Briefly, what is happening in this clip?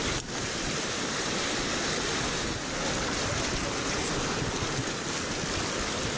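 Rushing whitewater of a river rapid, loud and steady, churning right against the microphone.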